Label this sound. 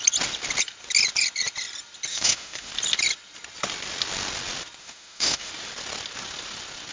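orbital sander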